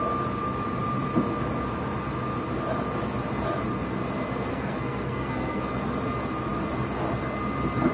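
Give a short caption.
Inside an electric passenger train running at speed: a steady rumble of wheels on the rails with a constant high-pitched whine, and a couple of sharp knocks from the track.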